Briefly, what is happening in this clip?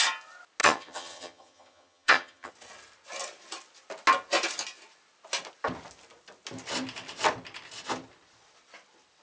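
A long-handled tool scraping and dragging across a dirt floor in irregular strokes.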